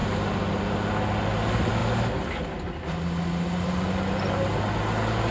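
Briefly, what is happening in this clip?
Heavy diesel engines of bulldozers and a dump truck at work.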